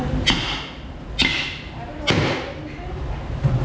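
A dry brown coconut struck three times with a kitchen knife, about a second apart, to crack its shell open; each blow is a sharp crack with a short ring after it.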